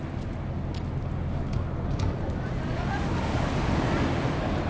Camogli Genua, Italien - Feierabendsiesta
Feierabendstimmung an der Küste von Camogli. Das Glockenspiel der Kirche um 17.30 Uhr läutet den Abend ein. Meeresrauschen lädt zum Träumen ein.
Camogli Genoa, Italy, 29 March, 17:30